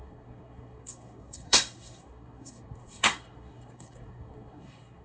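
Two sharp clicks about a second and a half apart, with a few fainter taps, as toiletry containers are handled, over a steady low room hum.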